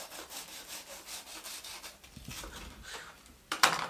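A kitchen knife sawing back and forth through a crisp toasted-bread sandwich on a bamboo cutting board, in quick repeated rasping strokes, with one louder burst near the end.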